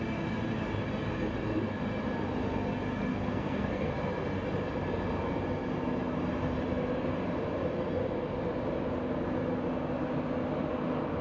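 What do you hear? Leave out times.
A train running along the track.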